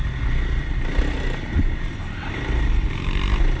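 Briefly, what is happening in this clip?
Kawasaki KLX dirt bike's single-cylinder four-stroke engine riding a rocky trail.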